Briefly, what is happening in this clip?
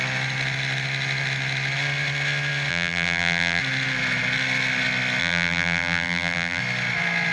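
Offroad buggy's engine running hard as it drives along a dirt road, heard from the cockpit, its pitch rising and falling a little as the throttle changes.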